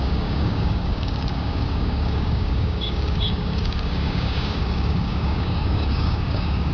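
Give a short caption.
Motorbike riding through road traffic: a steady engine drone under a constant low rumble, with other vehicles around it.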